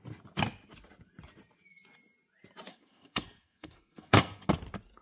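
Plastic trim clips of a Mercedes GLC X253 dashboard end panel snapping loose as a plastic pry tool pops the panel off: a string of sharp clicks and knocks, loudest about four seconds in.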